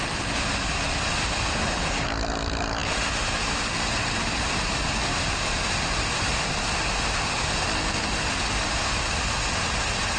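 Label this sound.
siren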